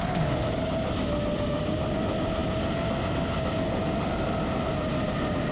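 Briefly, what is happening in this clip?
FPV racing quadcopter's four brushless motors and props (SpeedyBee Master 5, Gemfan 51466 props) whining steadily in cruise, the pitch wavering only slightly, over heavy wind rumble on the onboard camera's microphone.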